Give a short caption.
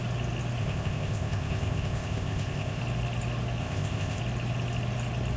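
Reef aquarium equipment running: a steady low pump hum under a constant wash and trickle of circulating water.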